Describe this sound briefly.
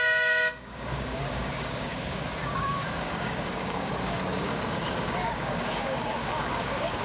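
Parade cars and trucks driving slowly past, engines running, with engine notes rising and falling as vehicles pull through.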